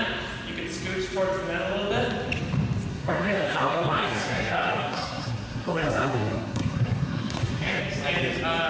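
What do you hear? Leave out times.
Several voices talking at once in a gym, with volleyballs being hit and bouncing on the wooden floor as occasional knocks.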